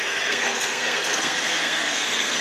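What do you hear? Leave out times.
MTH Rail King O-gauge E-8 model diesel chassis running along the track, its motors and gears giving a steady whine.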